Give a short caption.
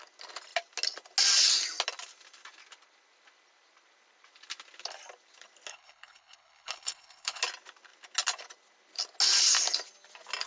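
Rapid, jittery clattering and clinking of wooden pieces and tools being handled on a workbench, the sound of the fast-motion footage.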